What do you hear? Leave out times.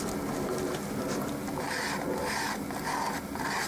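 Paintbrush loaded with thick oil paint stroking across textured canvas.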